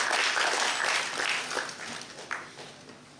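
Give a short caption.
Audience applauding in a hall.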